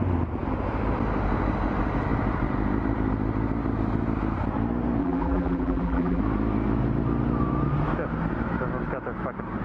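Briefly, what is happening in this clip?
Motorcycle engine running at low speed, heard from on the bike, its pitch stepping up and down a few times with the throttle, over road and wind noise.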